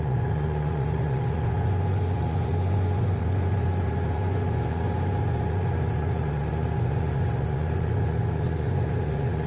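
Tractor's diesel engine running at a steady speed, heard up close from the driver's seat: a loud, even hum that holds one pitch.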